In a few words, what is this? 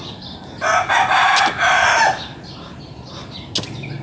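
rooster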